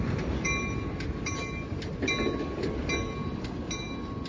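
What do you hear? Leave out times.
ALCO RS-1 switcher's turbocharged six-cylinder 539 diesel running as the locomotive and its hopper cars roll past close by, with wheels clicking over the rail joints.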